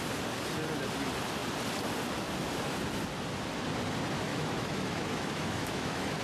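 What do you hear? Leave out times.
Steady, loud rushing of wind and ocean surf, with a low rumble of wind buffeting the microphone.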